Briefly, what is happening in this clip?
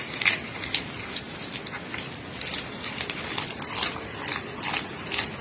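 Goat tearing and chewing leafy branches: faint, irregular rustling and crunching with many scattered clicks.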